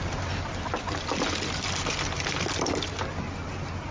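Small objects shaken out of a cloth pouch and clattering onto a wooden table, a few light clicks with the loudest cluster about two and a half seconds in, over a steady low hum.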